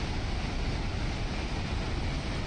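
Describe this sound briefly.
Muddy floodwater pouring over a dam's spillway and churning below it: a loud, steady rush of water with a deep rumble.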